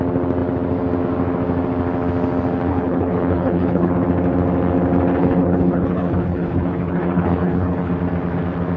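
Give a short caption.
Helicopter in flight.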